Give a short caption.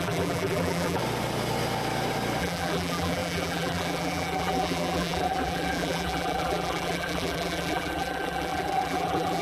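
Wood-Mizer LT10 portable band sawmill running, its gas engine droning steadily while the band blade is pushed through a board for a thin test cut. Thin whistling tones come and go over the engine noise.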